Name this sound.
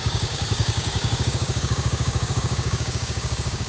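motorcycle engine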